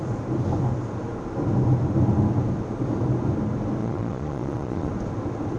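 Car driving along a road, heard from inside the cabin: a steady low rumble of engine and tyre noise that swells a little about one and a half seconds in.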